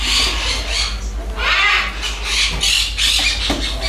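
Baby Timneh African grey parrot making short raspy, breathy noises, about two a second, while her head and neck feathers are scratched; the loudest comes just before two seconds in.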